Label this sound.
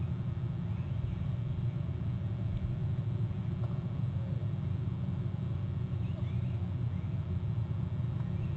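rumble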